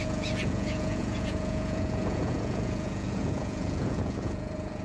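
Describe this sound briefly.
A boat's engine running steadily.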